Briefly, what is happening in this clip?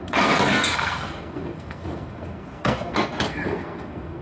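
Electric impact wrench hammering on the 19 mm nut that holds the starter cup on a John Deere JX75 mower engine, in two bursts to break it loose.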